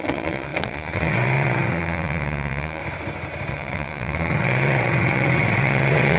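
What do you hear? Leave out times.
Ducati M900 Monster's air-cooled L-twin motorcycle engine.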